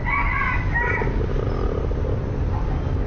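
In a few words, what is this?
animal call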